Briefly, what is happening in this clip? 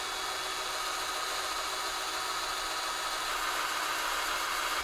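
Small cordless drill drilling pilot holes through a soft balsa wing leading edge.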